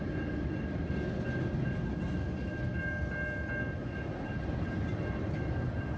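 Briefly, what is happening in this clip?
Container wagons of a freight train rolling past at a level crossing: a steady rumble with the clatter of wheels over the rails. A thin, high steady tone runs through it and swells several times.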